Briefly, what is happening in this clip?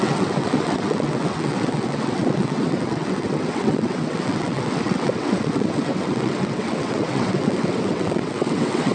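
Arabian Sea surf washing steadily onto the beach, with wind on the microphone.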